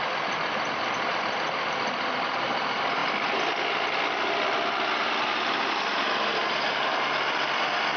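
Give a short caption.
Tractor engine and trailed potato harvester machinery running steadily.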